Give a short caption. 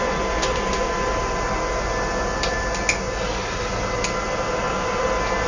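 Scattered light clicks and knocks of tools and fittings being handled while the car's LPG gas equipment is disconnected from the engine bay. Under them runs a steady hum with a thin, constant whine.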